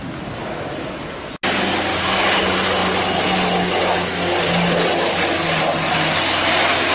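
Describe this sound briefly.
Aircraft engines at close range.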